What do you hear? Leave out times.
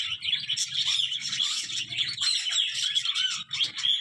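Budgerigars chattering and warbling, a steady stream of overlapping chirps and squawks.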